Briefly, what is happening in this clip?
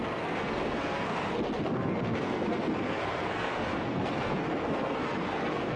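Steady, loud rushing noise with no breaks and no distinct shots.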